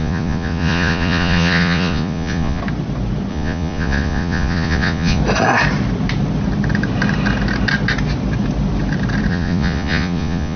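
Razor saw scraping faintly along a plastic model wing in a series of short strokes, re-scribing panel lines that were sanded away over a filled seam. A brief louder bump about five seconds in.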